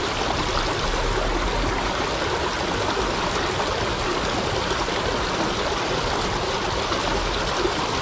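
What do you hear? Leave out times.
Small river's water rushing and trickling steadily.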